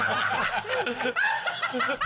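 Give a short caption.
Several men laughing together in a group, overlapping chuckles and bursts of laughter.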